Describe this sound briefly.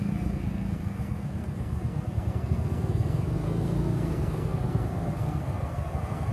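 Kubota rice combine harvester running steadily while harvesting.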